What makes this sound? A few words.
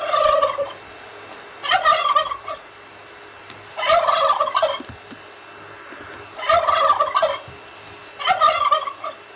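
turkey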